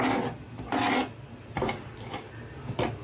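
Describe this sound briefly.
Kitchen knife slicing garlic on a cutting board.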